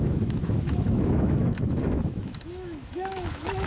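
Wind buffeting the camera's microphone, with handling rustle as the camera is swung around. A few short, low, rising-and-falling voiced notes come in near the end.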